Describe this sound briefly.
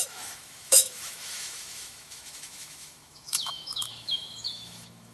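Metal clinks and knocks as a frying pan is handled on a small metal pot stove.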